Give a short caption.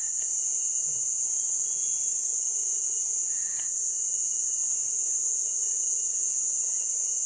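Dense, steady chorus of insects, one continuous high-pitched trill.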